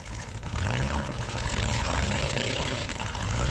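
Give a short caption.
Several junk cars' engines racing, revving up and easing off over and over, their pitches rising and falling across one another.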